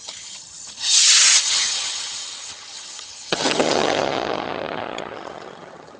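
A firework rocket, a PyroArt Red Purple Peony, shoots up with a loud hissing whoosh about half a second in, then bursts with one sharp bang about three seconds in. The bang rolls on and fades slowly over the next few seconds.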